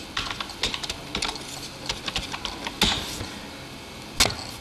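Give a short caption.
Typing on a computer keyboard: an irregular run of key clicks.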